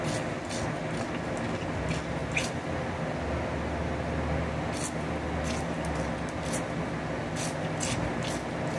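A dog licking and lapping water from a spray bottle's nozzle: faint, wet clicks and squishes of the tongue at irregular intervals.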